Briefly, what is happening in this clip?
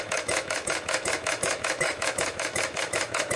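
Retrol vintage horizontal mill engine, a small single-cylinder model engine, starting up.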